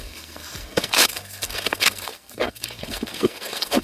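Handling sounds from a nylon backpack and a steel ruck plate: fabric rustling with a few short, sharp knocks and scrapes, the loudest about a second in and another about two seconds in.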